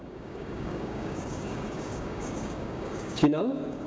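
Marker pen writing on a whiteboard: a run of short scratchy strokes over a steady background hiss. A man's voice sounds briefly near the end.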